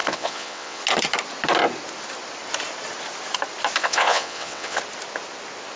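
Irregular clicks, clinks and short scrapes of a socket tool and plastic engine-bay parts being worked by hand, in a few clusters with short pauses between.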